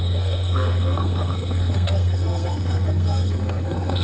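A steady low mechanical hum under faint distant voices, with a single sharp click about two seconds in.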